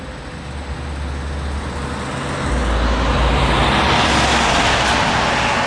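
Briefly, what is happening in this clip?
A car passing by on the road.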